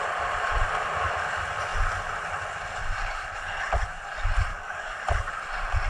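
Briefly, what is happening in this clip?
Skis sliding and scraping over packed snow, with wind buffeting the camera microphone in low gusty thumps.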